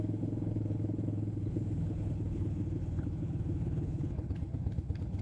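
Harley-Davidson V-twin engine running steadily while riding. About one and a half seconds in it settles into an uneven, loping beat as the bike slows to a stop and idles.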